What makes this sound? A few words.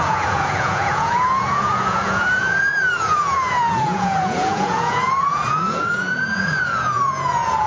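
siren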